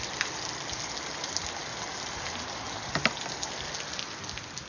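Steady rain falling, a constant hiss with scattered sharper drips; it drops in level near the end.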